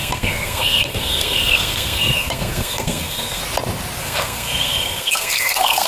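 A heavy cleaver chopping through raw chicken onto a wooden stump block, about six sharp chops spaced roughly half a second to a second apart. Near the end, water pours and splashes into a steel basin.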